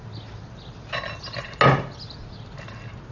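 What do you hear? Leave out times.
Kitchen utensils knocking and lightly scraping against the pot of cooked rice: a few light clicks.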